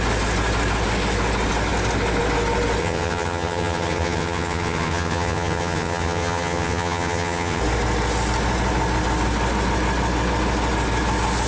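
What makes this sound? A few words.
tractor engine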